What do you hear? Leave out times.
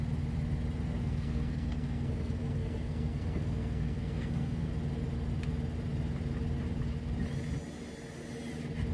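A truck's diesel engine runs with a constant, steady hum.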